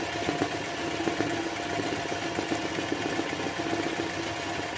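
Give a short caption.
Sewing machine running steadily at speed, doing free-motion zigzag (satin) fill embroidery on a flower.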